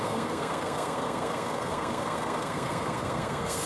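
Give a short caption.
Heavy Scania trucks' diesel engines running steadily, with several short sharp air-brake hisses.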